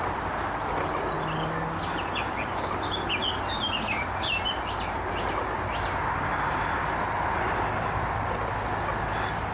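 A small songbird singing a quick run of high whistled notes, about one and a half to four and a half seconds in, over a steady low outdoor rumble.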